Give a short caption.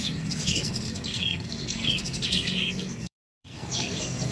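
Many caged birds chirping and twittering together, with quick trilled chirps repeating over a low steady hum.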